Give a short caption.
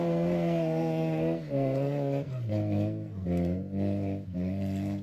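Opel Frontera SUV's engine revving hard under load as it climbs a loose dirt slope with its wheels spinning.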